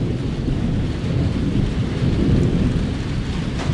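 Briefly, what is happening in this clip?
Steady rain falling.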